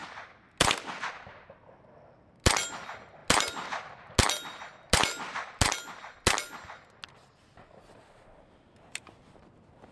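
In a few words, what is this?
rifle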